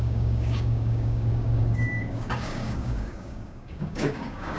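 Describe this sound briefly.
Two people kissing.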